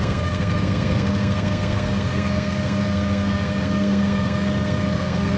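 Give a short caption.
Carlton 7015 tracked stump grinder running steadily under load as its cutter wheel grinds into a stump, a steady engine drone with a high whine over it.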